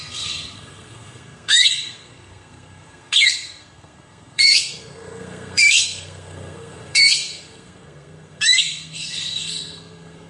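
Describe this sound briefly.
Fischer's lovebird singing.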